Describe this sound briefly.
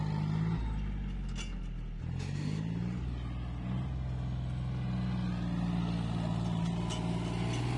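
John Deere 5050D tractor's diesel engine running hard.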